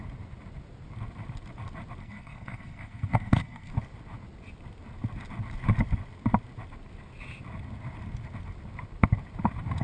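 Scattered knocks and bumps on a kayak as the paddler moves about, in clusters about three and a half, six and nine seconds in, over a low wind rumble on the microphone.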